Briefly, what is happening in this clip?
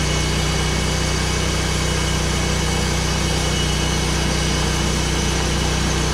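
Homebuilt bandsaw mill's gas engine running steadily as the band blade cuts along a log.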